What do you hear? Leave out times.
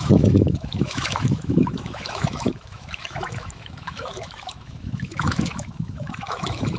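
Shallow seawater splashing and sloshing in irregular bursts.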